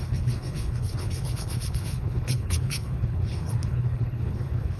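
Rubber eraser rubbing back and forth on pencil-shaded drawing paper in quick, soft, repeated strokes, cleaning up graphite, over a steady low hum.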